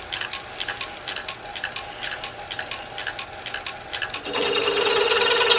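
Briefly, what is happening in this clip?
Small metal lathe running, with a steady rapid ticking from its drive and a faint hum.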